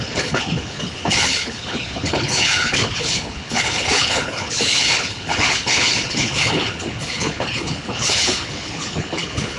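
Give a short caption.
Passenger coach of the Millat Express running along the track, heard from inside the moving coach: a steady rumble of wheels on the rails broken by irregular clicks and knocks.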